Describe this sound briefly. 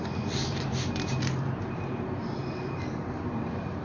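A damp cloth rubbing dried white clay off skin.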